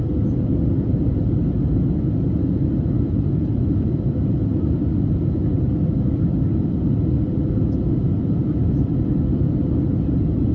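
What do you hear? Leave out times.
Steady cabin roar of an Airbus A320neo in its climb, heard from a window seat over the wing: engine and airflow noise, deep and unbroken, with a faint steady tone running through it.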